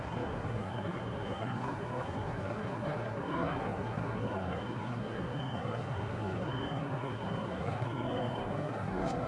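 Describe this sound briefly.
Steady low drone of harbour tugboats' diesel engines working a large container ship alongside the quay, with a faint high whine that comes and goes.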